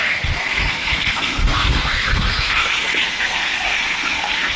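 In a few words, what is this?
wind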